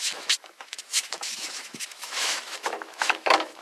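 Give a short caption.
Irregular rustling and scuffing with scattered sharp clicks as a phone is handled and moved close against fabric.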